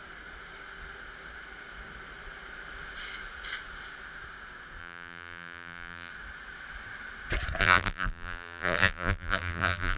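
Steady rush of sea water and wind alongside a moving cruise ship, with a faint steady hum. About seven seconds in, loud crackly rumbling on the microphone lasts about three seconds.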